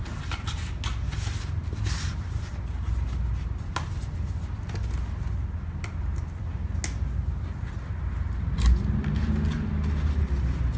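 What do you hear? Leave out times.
White paperboard box being folded and its flaps tucked in by hand: scattered light scrapes, creases and taps of card.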